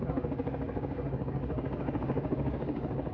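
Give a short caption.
Helicopter overhead, its rotor giving a steady, rapid chop that does not let up, with a crowd talking underneath.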